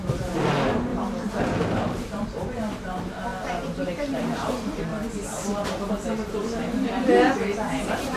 Sackstraße, Graz - cafe, konditorai König, Graz